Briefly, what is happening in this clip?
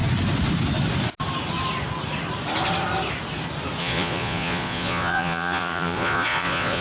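Hens clucking off and on in the background.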